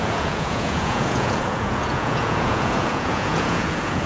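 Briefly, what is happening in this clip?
Road traffic: cars and pickup trucks pulling away and driving over a railroad crossing, engines running with tyre noise.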